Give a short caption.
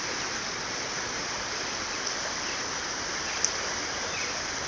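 Steady rush of white water tumbling down a stepped concrete channel.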